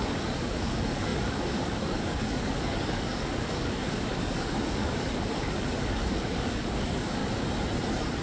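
Waterfall's falling water rushing loudly and steadily, with no breaks. It fades a little near the end.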